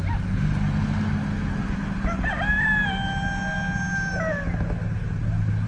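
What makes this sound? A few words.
rooster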